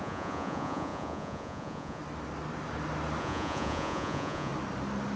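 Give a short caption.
Loud steady running of a motor or engine.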